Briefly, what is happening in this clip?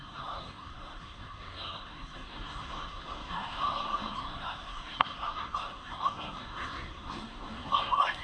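Indistinct voices on and off over a steady low rumble on a ferry's open deck.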